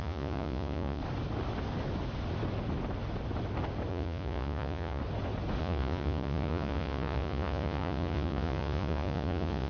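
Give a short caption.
Heavy wind rush buffeting the microphone on a moving motorcycle, with the 2019 Indian Springfield Dark Horse's V-twin engine running steadily underneath.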